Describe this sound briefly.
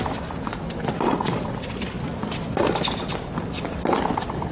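A long tennis rally on a hard court.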